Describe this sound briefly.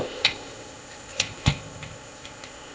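Scattered small plastic clicks and taps as a handheld pH meter is handled and stood in a small plastic cup of water.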